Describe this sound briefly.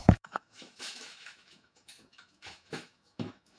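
Plastic parts of a Lechuza self-watering planter being handled and fitted: several hard knocks and clicks.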